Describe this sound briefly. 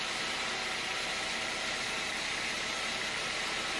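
Band sawmill cutting lengthwise through a teak log: the blade running in the wood over the saw's drive, a continuous steady noise with a steady high tone in it.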